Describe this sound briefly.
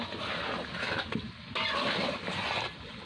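A steel ladle stirring and scraping around an aluminium karahi of boiling sugar syrup and hog plums, making repeated clinks and scrapes over the bubbling of the syrup.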